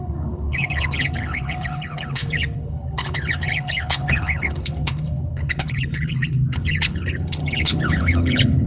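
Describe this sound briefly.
Budgerigar chicks giving raspy begging chirps in rapid runs while being fed.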